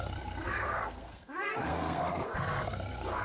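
A big cat roaring twice, each roar long and deep.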